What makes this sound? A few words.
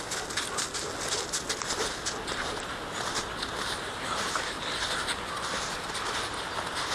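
footsteps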